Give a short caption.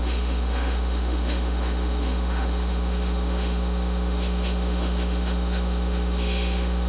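Steady, loud electrical mains hum with many evenly spaced overtones.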